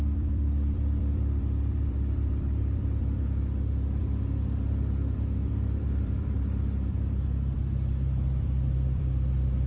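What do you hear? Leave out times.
Mooney M20E's four-cylinder Lycoming engine and propeller heard from inside the cockpit: a loud, steady drone on the approach to land.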